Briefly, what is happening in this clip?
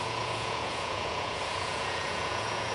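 Metal-cutting band saw running steadily with a constant whine as its head feeds down through the stock.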